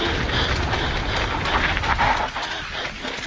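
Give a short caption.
Enduro motorcycle engine running hard on a rough trail, heard over wind buffeting the helmet microphone.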